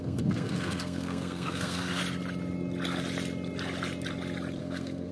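Shallow water splashing and trickling in short bursts, three or so, as a plastic bottle fish trap is worked and shaken in it by hand, over a steady low hum.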